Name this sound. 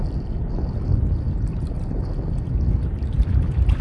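wind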